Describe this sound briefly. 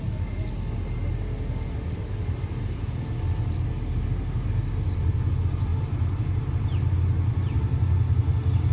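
SRT CDA5B1-class diesel-electric locomotive arriving at a platform, its engine giving a continuous low rumble that grows steadily louder as it draws in and passes close by.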